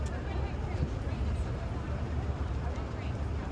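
City street noise: a steady low rumble with the indistinct voices of a crowd talking over it.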